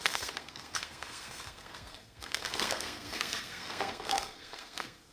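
Clear plastic wrapping crinkling and rustling in uneven bursts as it is handled around a drilled metal fuselage tube.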